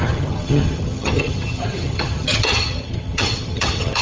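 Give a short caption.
Metal spoon clinking and scraping against a stone pot and dishes while eating, a series of short sharp clinks.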